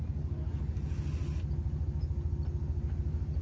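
An engine running steadily: a loud, low drone that pulses quickly, with a faint steady hum above it. A short hiss comes about a second in.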